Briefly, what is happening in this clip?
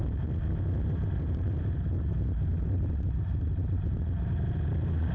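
5.0-litre inboard hydroplane's V8 engine running steadily, heard from the cockpit.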